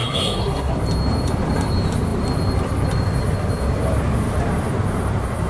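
Steady low rumble of street traffic, with a thin faint high whine over it for the first few seconds.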